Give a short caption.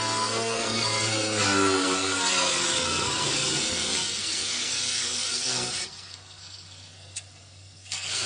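Angle grinder with a cut-off wheel cutting through the steel sheet metal of a Camaro's rear floor, its motor pitch wavering as the wheel bites.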